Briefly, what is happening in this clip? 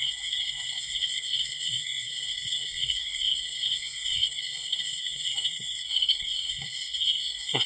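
Night chorus of crickets and other insects: several steady high trills at once, one of them pulsing in a regular chirp.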